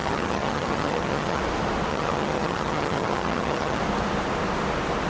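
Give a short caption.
Steady, even rushing noise of waterside outdoor ambience, with no distinct events.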